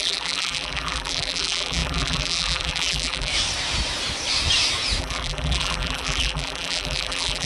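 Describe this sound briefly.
A huge flock of rose-ringed parakeets screeching all at once: a dense, unbroken chorus of harsh, overlapping calls.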